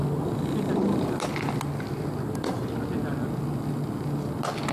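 Baseballs smacking into leather gloves during a game of catch: sharp pops at irregular intervals, about five in a few seconds, from several pairs throwing at once.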